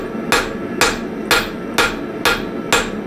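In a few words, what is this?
hammer on anvil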